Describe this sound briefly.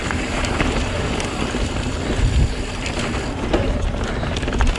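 Santa Cruz Megatower mountain bike ridden fast down a dirt and gravel singletrack: tyres running over the dirt, and the bike knocking and rattling over bumps. Wind noise on the camera's microphone.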